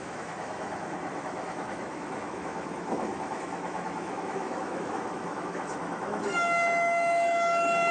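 Vande Bharat Express running at speed, heard from inside the driving cab: a steady rumble of wheels on rail, with a single knock about a third of the way in. About two-thirds in, the train's horn sounds one steady single-pitched blast of about two seconds, the loudest sound here, cutting off with a short burst.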